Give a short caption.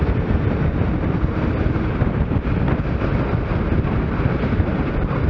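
Kawasaki Z750S inline-four engine under a rider's onboard camera.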